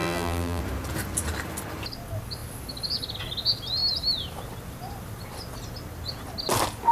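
Small birds chirping, a short run of quick arching chirps in a quiet background. A single sharp knock comes about six and a half seconds in.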